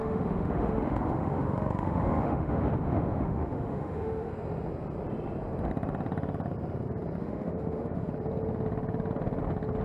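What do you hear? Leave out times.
Royal Enfield single-cylinder motorcycle running at road speed, heard from the rider's mounted camera: a steady engine drone mixed with heavy wind rush on the microphone.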